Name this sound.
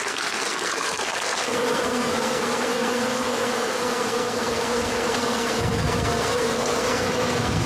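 stream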